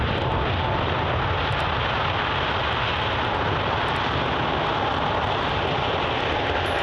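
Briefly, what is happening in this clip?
Airbus A380's four jet engines and the spray off the wet runway as it lands and rolls out.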